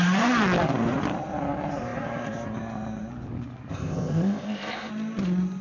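Turbocharged rallycross race car engine revving hard, its pitch dipping about half a second in and climbing again around three and a half seconds in, over tyre and gravel noise.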